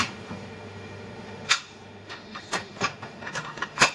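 Ceramic dinner plates clinking and knocking as one is lifted off a stack: a sharp clack about two seconds in, then a run of lighter clicks and a loud knock near the end.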